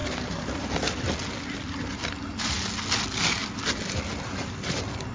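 Camping-cot parts being handled and unpacked: scattered rustling of the cloth and carry bag, with a few light clicks of the aluminium poles.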